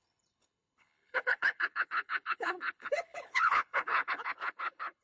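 A woman and a girl laughing hard together: a fast, high-pitched run of ha-ha's that starts about one and a half seconds in, after a brief quiet, and carries on almost to the end.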